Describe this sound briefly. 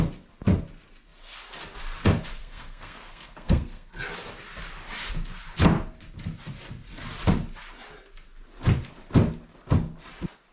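Scattered knocks and thumps as a ceiling panel is lifted and fitted.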